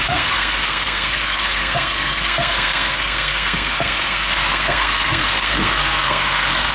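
Vegetables sizzling steadily in hot sesame oil in a wok while being stir-fried with a wooden spoon. A few light knocks come from the stirring.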